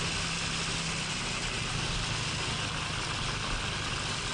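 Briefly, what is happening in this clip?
Honda Freeway 250 scooter riding with its single-cylinder engine under the rush of wind noise.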